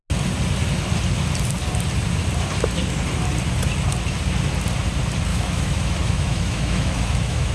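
Open cooking fire burning with a steady hiss and a few faint crackles, with wind rumbling on the microphone. A short dropout at the very start.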